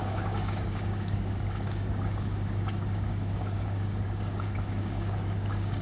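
Thick meat-and-potato curry simmering and bubbling in a pot on a gas stove as a spatula stirs it, over a steady low hum.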